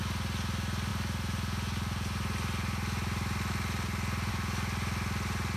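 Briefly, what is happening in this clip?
A boom lift's engine running steadily at constant speed.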